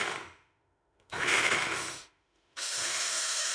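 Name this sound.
blender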